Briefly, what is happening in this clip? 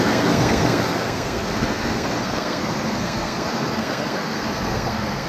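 Small waterfall in a rocky creek, water pouring over the rocks in a steady rush.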